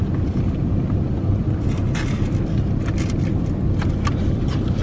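Steady low hum of a car heard inside its cabin, with a few faint clicks and crackles of tacos being bitten and eaten from foam takeout boxes.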